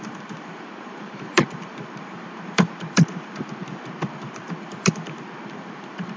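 Typing on a computer keyboard: a quick run of faint key clicks, with a few louder, sharper keystrokes among them.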